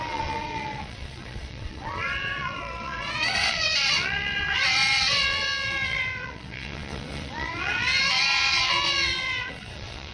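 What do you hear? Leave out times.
Domestic cats in a fight standoff yowling at each other.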